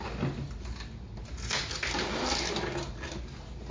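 A cardboard laptop box being cut open with scissors and handled: irregular scraping and rustling of cardboard and tape, loudest about halfway through.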